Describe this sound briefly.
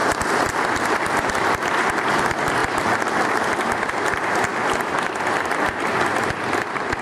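Audience applause in a large hall, many people clapping steadily.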